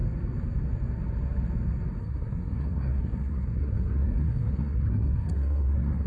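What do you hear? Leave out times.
Ford Courier's 1.5-litre, 100 hp diesel engine and tyres heard from inside the cabin while driving: a steady low rumble of engine and road noise.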